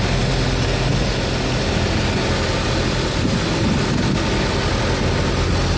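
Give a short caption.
Steady road and engine noise inside a moving car's cabin.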